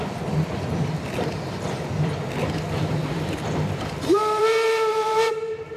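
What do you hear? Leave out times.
Steam trains rolling across railway bridges, their wheels clattering rhythmically over the rail joints with some ringing metallic squeal in the first part.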